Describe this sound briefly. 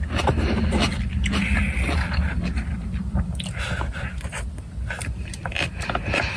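Close-miked ASMR eating sounds: chewing and biting food, with many small clicks and wet mouth sounds.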